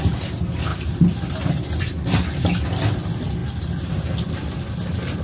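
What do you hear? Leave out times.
Kitchen tap running into a stainless steel sink, the stream splashing over hands held under it, with a few knocks.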